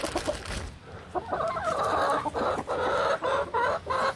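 Backyard chickens clucking in a run of short, repeated calls that start about a second in.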